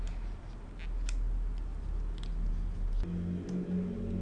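Light, scattered clicks and taps of small plastic and metal headphone parts being handled and unscrewed with a precision screwdriver. A low, steady hum comes in about three seconds in.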